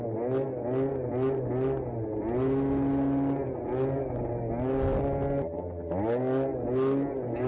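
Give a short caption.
Genuine Roughhouse 50 scooter's small two-stroke engine.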